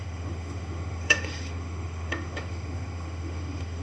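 A metal fork clinking against an earthenware cooking pot as vegetables are spread in it: one sharp clink about a second in, then two lighter ones.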